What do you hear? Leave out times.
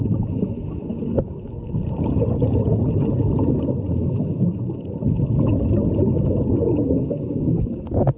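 Underwater sound heard through a GoPro housing.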